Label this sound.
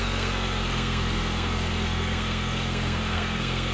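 car engine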